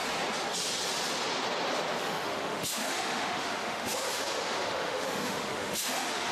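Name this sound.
pneumatic cylinder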